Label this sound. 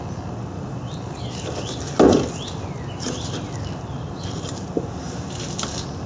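wire stripper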